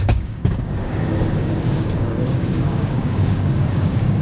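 Steady low rumble inside a parked Boeing 757-200's cabin, with two sharp clicks in the first second.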